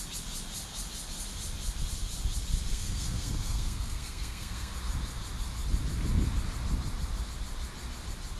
美崙海濱公園, Hualien City - In the roadside park
In the roadside park, Cicadas sound, Traffic Sound
Binaural recordings
Hualien County, Taiwan, 27 August 2014, 18:24